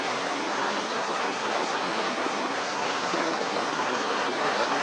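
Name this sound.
ocean waves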